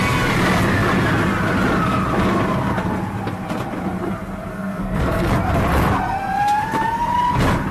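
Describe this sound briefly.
A car's drive sound.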